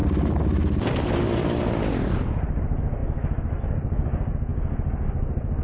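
Loud exhaust of a KTM RC200's single-cylinder engine through an SC Project straight-through aftermarket silencer, heard from the bike while riding. The revs climb and fall about half a second in and rise again near the end, over a dense, rapid popping.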